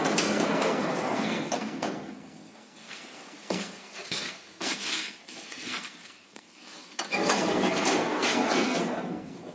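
A 1978 SamLZ passenger elevator running, heard from inside the car. A loud rattling rush lasts about three seconds, then a quieter stretch with scattered clicks and knocks, then a second loud rush near the end.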